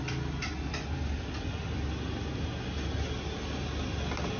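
Steady low rumble of outdoor street noise, with a few faint clicks in the first second and one sharper click near the end.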